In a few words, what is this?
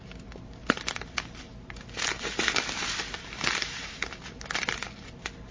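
plastic bag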